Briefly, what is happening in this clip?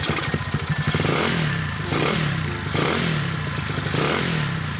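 A freshly rebuilt Yamaha Mio scooter engine, built up to 180cc, running with the throttle blipped again and again: quick revs that rise and fall back, in clusters, between stretches of steady running.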